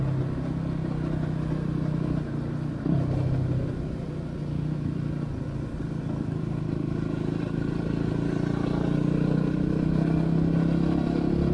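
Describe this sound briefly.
Yamaha WR250R's single-cylinder four-stroke engine running while the bike is ridden, its pitch shifting with the throttle.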